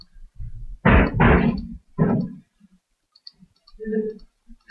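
Computer mouse clicking: scattered light, quick clicks as pixels are placed one by one in a cursor editor. About a second in come two louder, brief noisy bursts, with a weaker one just after.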